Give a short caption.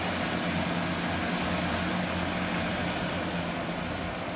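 Diesel passenger train's engine working under load as the train moves through just below.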